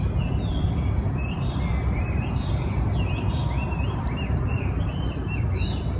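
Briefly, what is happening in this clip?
Small birds chirping over and over, short quick calls, over a steady low background rumble.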